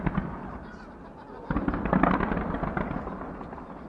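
Fireworks: a string of rapid crackling pops that fades out in the first half second. About 1.7 s in a sudden loud boom comes, then dense crackle that slowly dies away.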